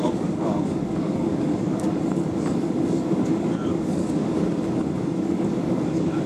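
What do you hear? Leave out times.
Steady cabin noise of a Boeing 737-800 climbing out, with its CFM56 engines and the airflow heard from inside the cabin as an even, low-pitched noise.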